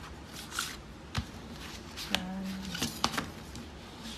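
Paper stationery handled by hand: sticky-note booklets and sticker sheets rustling and tapping as they are flipped open and moved about, in short scattered rustles with a few sharp ticks. A short low hum sounds a little before halfway.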